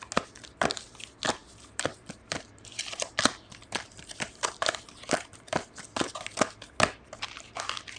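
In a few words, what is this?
foil wrapper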